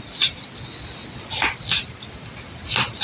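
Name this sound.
pencil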